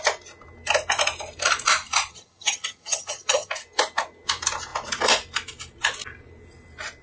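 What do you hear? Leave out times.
Clear plastic blister packaging crackling and clicking as it is flexed and pried open by hand, in irregular crisp bursts with a couple of short pauses.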